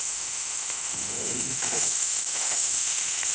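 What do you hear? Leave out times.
Masala-coated fish fillets shallow-frying on a flat iron tawa, a steady high hissing sizzle.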